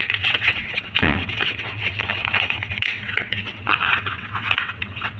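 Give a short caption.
Small cardboard cosmetics box being opened by hand and a plastic jar slid out of it: irregular crinkling, scraping and clicking of card and plastic, over a faint steady low hum.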